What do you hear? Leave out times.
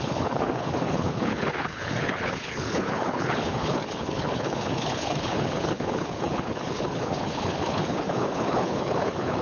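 Mini bike's small engine running under throttle while riding, mixed with wind noise on the helmet-mounted microphone. The sound dips briefly a few times as the throttle eases off.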